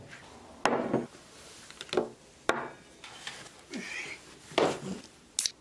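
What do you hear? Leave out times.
Cutlery knocking and scraping on a plate at a table: several sharp clatters and scrapes, some brief and some drawn out.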